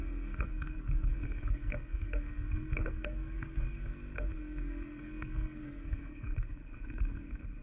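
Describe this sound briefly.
Dirt bike engine running at low revs through deep mud, its pitch dipping and rising with the throttle a couple of times, with scattered sharp knocks as the bike jolts over the ruts and wind rumbling on the microphone.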